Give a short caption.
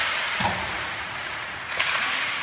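Ice hockey play heard from rinkside: sticks clacking on the puck and ice, and skates scraping, over an echoing rink.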